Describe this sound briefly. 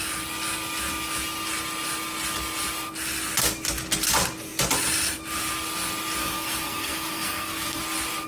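LEGO Spike Prime robot motors whirring steadily as the Rubik's Cube solver works the cube.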